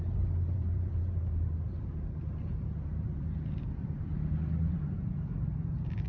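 Car driving, heard from inside the cabin: a steady low hum of engine and road noise, starting abruptly, whose pitch changes about halfway through.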